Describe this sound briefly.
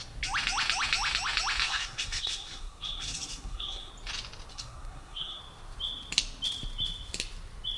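Superb lyrebird singing.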